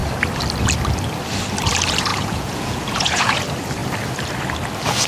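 Small waves washing against a shingle shore, with wind rumbling on the microphone; a steady soft wash with faint splashes now and then.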